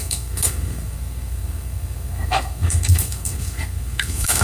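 A small dog moving about on a wooden floor: scattered sharp clicks and taps of its claws, a few early on, a cluster around the middle and a quicker, louder run of taps near the end.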